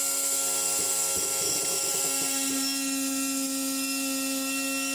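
Pneumatic straight die grinder running at high speed with a steady whine and air hiss, its bit cutting a small groove into a 3D-printed ABS plastic panel so that panel-bond adhesive will stick.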